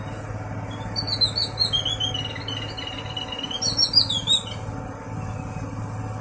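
A bird singing: quick high chirps and a run of repeated, slightly falling notes, starting about half a second in and stopping about four and a half seconds in, over a steady low hum.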